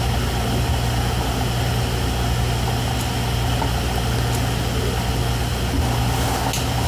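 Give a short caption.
Steady room tone: a low electrical hum under even hiss.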